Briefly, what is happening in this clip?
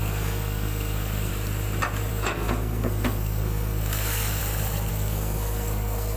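Hitachi hydraulic excavator running steadily under load, heard from the operator's cab, with irregular knocks and scrapes as its steel bucket digs and drags wet mud and plant debris out of a ditch.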